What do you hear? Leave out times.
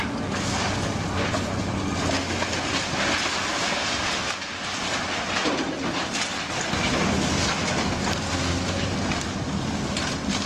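Komatsu PC200LC hydraulic excavator's diesel engine running steadily while its bucket tears into a wood-frame house: timber and siding cracking, splintering and crashing down in many sharp cracks.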